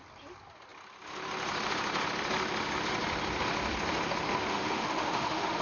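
School bus engine running, turning loud and steady about a second in.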